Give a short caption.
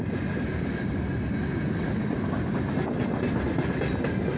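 Freight train's open gondola wagons rolling past at close range: a steady wheel-on-rail rumble with a clickety-clack over the rail joints and a thin steady high tone above it.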